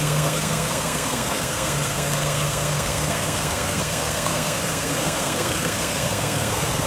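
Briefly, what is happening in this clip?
Water pouring over a small waterfall into a pond: a steady rushing noise.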